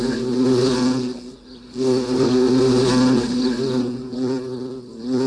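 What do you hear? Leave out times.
A bee buzzing, swelling and fading in about four passes, as if flying close by and away again.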